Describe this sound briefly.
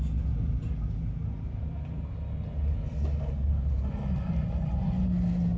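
Rally car engine idling.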